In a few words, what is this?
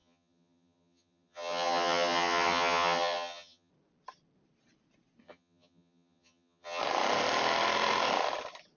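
sewing machine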